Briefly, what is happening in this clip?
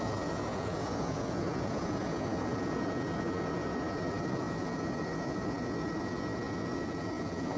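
Helicopter engine and rotor noise heard from inside the cabin in flight.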